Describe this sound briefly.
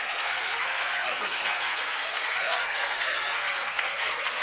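Large theatre audience applauding steadily, with laughter mixed in, in reaction to a comedian's punchline.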